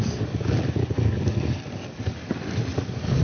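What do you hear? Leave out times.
Dog sled runners rumbling and scraping over packed snow, with wind buffeting the microphone.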